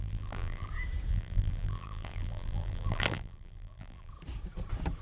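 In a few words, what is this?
slingshot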